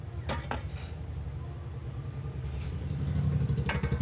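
Low, steady engine rumble with a fine even pulse, swelling about three seconds in, with a few sharp clicks about half a second in and near the end.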